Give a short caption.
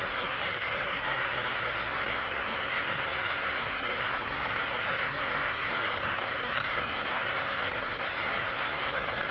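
Motorcycle riding at a steady speed.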